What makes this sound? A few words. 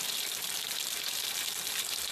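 falling water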